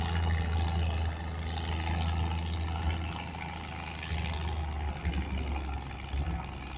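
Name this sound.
tractor engine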